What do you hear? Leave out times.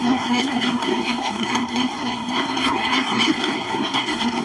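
Steady low hum of a small electric motor running, with a few light knocks of things being handled.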